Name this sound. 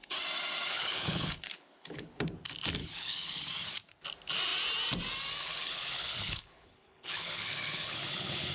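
impact driver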